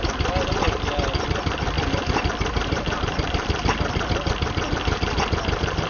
Back Ln, York, UK - Ryedale Show ... static engine ...
Static engine ... Wolseley WD2 1947 engine ... last used on an agricultural lifter for moving bales ...
25 July